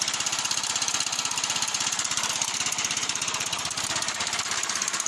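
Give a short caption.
Motorcycle engine running steadily, driving a well pump through its rear wheel to pull water.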